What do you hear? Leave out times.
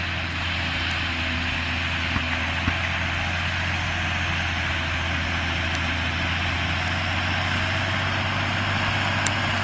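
John Deere 6530 tractor's diesel engine running steadily under load while pulling a four-furrow plough through the soil, growing louder as the tractor approaches. A few short knocks break in.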